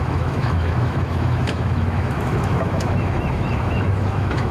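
An engine idling with a steady low hum, with a few sharp clicks or knocks, one louder about two seconds in.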